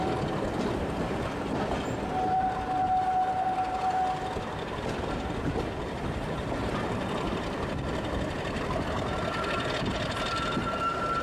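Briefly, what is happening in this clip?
Class 50 diesel locomotive 50035 Ark Royal hauling a train of coaches, heard from an open coach window. Its English Electric V16 engine and the wheels on the rails make a steady heavy rumble. Short high wheel squeals come several times as the train rounds the curve.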